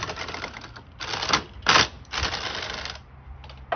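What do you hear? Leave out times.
Cordless drill boring into red brick.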